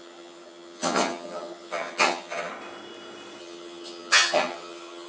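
A wooden spatula knocks and scrapes against a nonstick pan and a ceramic bowl as thick chutney is spooned out. There are four or five short clatters, the loudest about three quarters of the way through.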